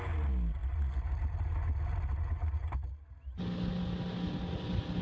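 Wind buffeting and engine rumble from a small yellow inflatable boat driving hard through spray. After a sudden cut about three seconds in, a Nautique tow boat's engine runs at a steady pitch over the rush of water and wake while it pulls two inner tubes.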